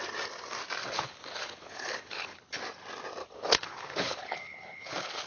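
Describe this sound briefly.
Utility knife scoring and cutting asphalt roofing shingles, the blade scraping across the gritty surface, with the stiff shingles and their paper wrapper crinkling as they are handled.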